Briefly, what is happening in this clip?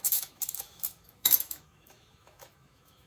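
Irregular sharp metal clicks and clinks from a 13 mm socket wrench and loose metal parts while the rocker-shaft nuts on a VW 1600 dual-port cylinder head are worked off.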